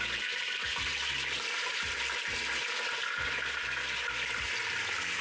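Raw mutton pieces sizzling in hot oil with whole spices in a pressure cooker, turned with a wooden spoon: a steady frying hiss as the meat starts to sear.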